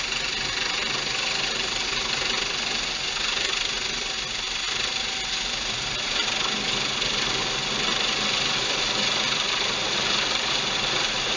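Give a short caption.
Coast Guard MH-65 Dolphin helicopter hovering low overhead: a steady turbine whine and rotor noise mixed with the rush of rotor downwash.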